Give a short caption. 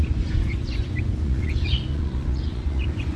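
Young chicks peeping: many short, high chirps scattered throughout, over a steady low rumble.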